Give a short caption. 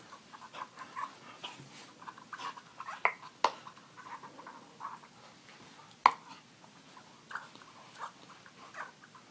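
A young border collie chewing and mouthing a ball, making scattered short clicks and snaps.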